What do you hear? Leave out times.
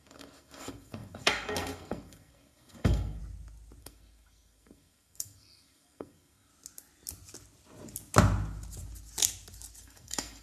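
Clear plastic shrink-wrap being torn and peeled off a cardboard phone box, crinkling and crackling, with a few heavy thumps from the box being handled.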